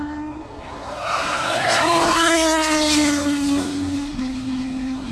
Silverstone Circuit, Towcester, UK - british motorcycle grand prix 2021 ... moto two ...
moto two free practice three ... copse corner ... dpa 4060s to Zoom H5 ...
England, United Kingdom, 28 August 2021, ~11:00